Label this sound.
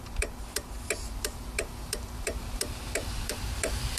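flasher relay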